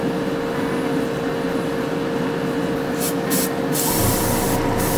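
Airbrush spraying paint: two short hissing bursts about three seconds in, then a longer burst from about four seconds on, over a steady background hum.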